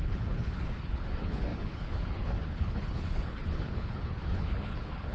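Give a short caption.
Wind rushing over the microphone of a camera on a moving bicycle: a steady low rumbling noise with no clear tones.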